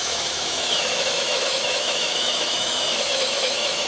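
Cordless drill spinning a Forstner bit through a wooden cabinet door, boring the cup hole for a concealed European hinge through a hinge jig. A steady whirr with a high whine that wavers slightly as the bit cuts.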